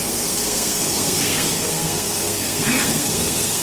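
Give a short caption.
Laser cutting machine running while cutting printed fabric: a steady hiss of moving air with a faint hum.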